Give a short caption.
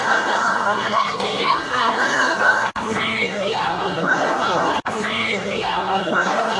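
A crowd of men chanting a devotional slogan together, with overlapping voices.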